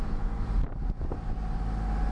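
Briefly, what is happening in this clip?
Lobster boat's engine running steadily under way at harbour speed, a constant low drone heard from inside the wheelhouse.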